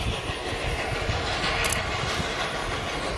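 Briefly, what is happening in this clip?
Steam tank locomotive running toward the listener, a steady noise of its working on the rails.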